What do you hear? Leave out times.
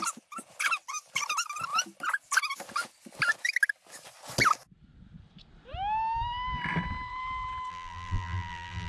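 Footsteps crunching through deep snow, mixed with whimpering, groaning vocal sounds.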